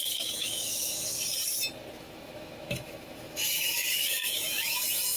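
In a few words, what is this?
knife sharpening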